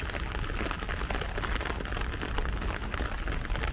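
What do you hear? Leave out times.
Steady rain falling, a dense ticking of raindrops.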